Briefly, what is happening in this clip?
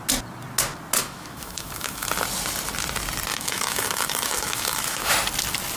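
Paper and disposable plastic gloves rustling and crinkling as a thin crepe is handled and rolled up. Sharp knocks and taps are scattered through.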